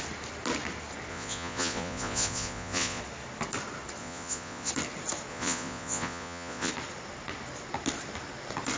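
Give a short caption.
Basketball bouncing on an outdoor asphalt court.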